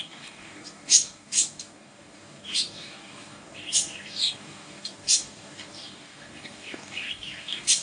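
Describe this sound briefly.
Caged budgerigars chirping in many quick, short, high calls.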